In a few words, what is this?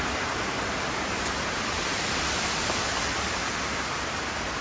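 noise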